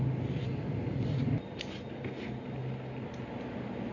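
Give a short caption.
Craft knife blade cutting through leather on a cutting mat.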